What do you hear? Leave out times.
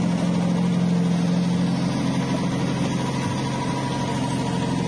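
Stainless soybean hulling and splitting machine for tempe running steadily with a loud motor hum.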